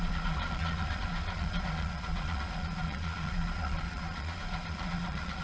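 Steady low machine hum with a slightly pulsing drone, and faint ticks and clicks over it.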